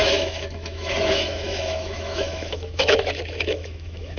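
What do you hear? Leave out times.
Scraping over thin ice.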